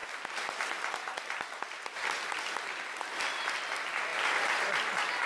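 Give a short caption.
Audience and band members clapping, starting suddenly and continuing steadily.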